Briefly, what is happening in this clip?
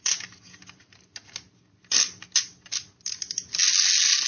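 Plastic wind-up toy car handled in the hands, its clockwork mechanism giving repeated short bursts of clicking and whirring with pauses between, amid light plastic clatter.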